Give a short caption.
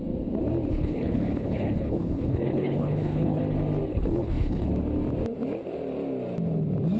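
A 2002 Chevrolet Camaro SS's LS1 V8 running loud, first pulling with rising revs.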